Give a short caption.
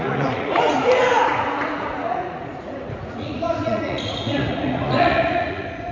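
Frontenis rally: the rubber ball struck by rackets and smacking off the front wall and floor in sharp, irregular hits, each echoing through the large hall. People talk in the background.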